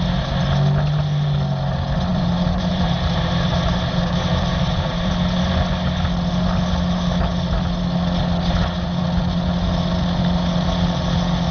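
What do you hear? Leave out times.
Sea-Doo personal watercraft engine running steadily at cruising speed over the rush of water, its pitch holding nearly constant.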